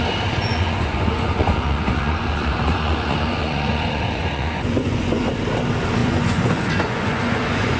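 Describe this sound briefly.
Diesel railcar train, KiHa E130-series units, approaching and passing close.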